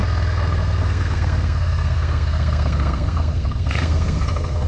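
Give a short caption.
Harley-Davidson Softail Deluxe V-twin running through Vance & Hines Straight Shots slip-on mufflers while riding, a loud steady low rumble. A few short knocks are heard here and there.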